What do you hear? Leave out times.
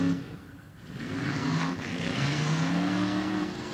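Modified tough truck engines revving hard, pitch climbing and falling as the trucks accelerate over the dirt course.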